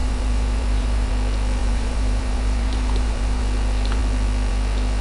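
Steady electrical mains hum on the recording, with a few faint clicks about two and a half to three and a half seconds in.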